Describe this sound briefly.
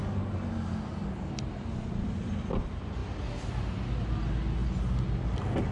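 A vehicle engine idling steadily, with a few sharp clicks from car door handles and latches as the doors of a Cadillac Escalade are opened.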